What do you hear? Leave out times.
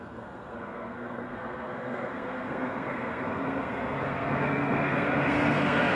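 Freight train approaching, growing steadily louder.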